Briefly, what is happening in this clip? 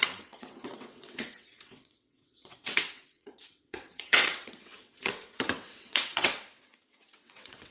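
Packing tape on a cardboard box being slit with a small key-ring knife and torn open, with the cardboard flaps scraping and rustling in irregular strokes separated by short pauses.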